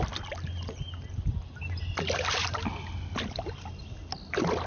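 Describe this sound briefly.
A hooked bowfin (dogfish) thrashing at the water's surface: a run of sudden splashes.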